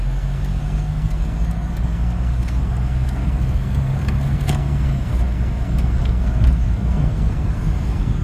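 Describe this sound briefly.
Car driving.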